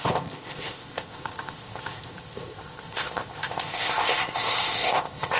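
Carded action-figure packaging of cardboard and clear plastic blisters being handled: irregular rustling, scraping and clicking, with a sharp click about four and a half seconds in.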